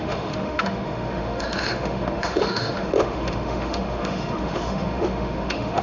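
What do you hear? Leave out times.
Eating sounds at a table: scattered light clicks and clinks on a plate as food is picked up by hand, over a steady low hum.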